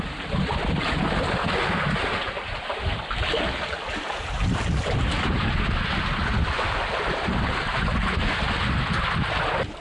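Wind gusting on the microphone, a rumbling buffet, over small waves washing and lapping against a rocky shoreline.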